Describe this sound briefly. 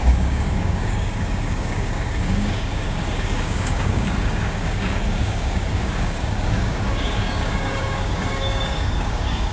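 Road traffic dominated by the steady low rumble of heavy container trucks' diesel engines running as they stand and pull across.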